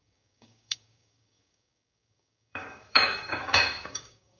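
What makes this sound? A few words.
spoon and bowl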